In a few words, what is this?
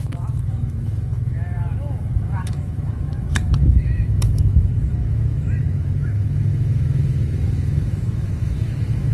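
air rifle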